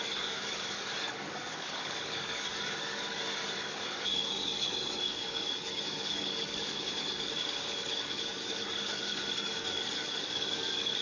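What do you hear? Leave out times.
Hand towel cutting and bagging machine starting up.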